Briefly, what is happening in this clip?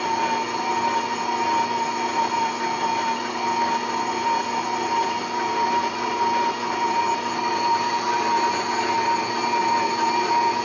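Mondial Profissional Eletrônica Premium stand mixer running steadily at a slightly raised speed, its dough hook kneading a heavy bread dough: a steady motor whine with a mechanical drone underneath. The motor handles the dough without straining.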